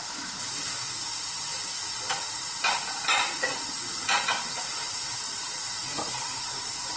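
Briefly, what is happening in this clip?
Kitchen tap running steadily into the sink while dishes are washed by hand.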